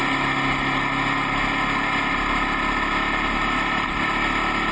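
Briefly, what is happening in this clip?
Motorcycle engine running while riding at road speed. Its pitch drops and rises again a few times.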